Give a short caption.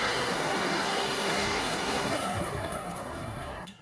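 Amtrak Hiawatha passenger train, led by a GE P42DC diesel locomotive, passing at speed with loud rushing wheel and rail noise.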